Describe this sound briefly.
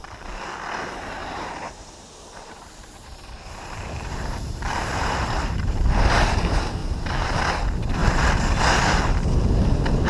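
Wind buffeting the microphone of a camera on a fast-moving skier, with the hiss and scrape of skis on packed snow that swells and fades with each turn.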